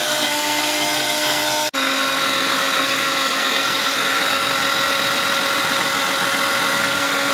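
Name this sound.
blender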